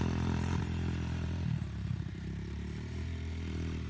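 Kawasaki KFX90 quad's single-cylinder four-stroke engine, bored out to 125cc, running under throttle while ridden. About one and a half seconds in, the engine note drops lower and turns uneven as it eases off.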